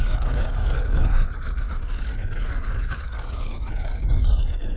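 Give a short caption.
Suzuki Jimny driving on an unpaved dirt road, heard from inside the cabin: a steady, deep rumble of engine and tyres on the rough surface.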